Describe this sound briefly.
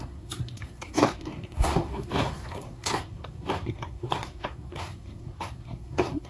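A person chewing crunchy nacho tortilla chips close to the microphone.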